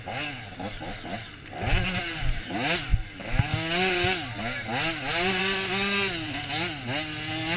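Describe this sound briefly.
Off-road dirt bike engine under hard riding, its pitch climbing and dropping again and again as the throttle is worked through the gears.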